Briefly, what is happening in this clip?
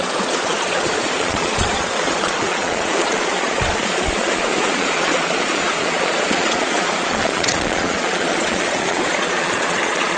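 Shallow creek riffle: water running steadily over stones, a continuous rushing wash.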